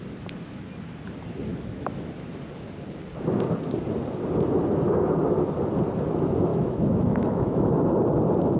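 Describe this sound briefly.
Rain falling steadily, with scattered sharp drop ticks, during a thunderstorm.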